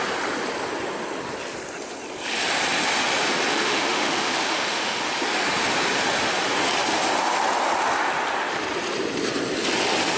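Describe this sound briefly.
Small waves breaking and washing up a pebble beach.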